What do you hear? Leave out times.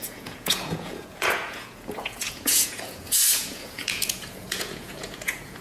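Scattered clicks and smacks of eating.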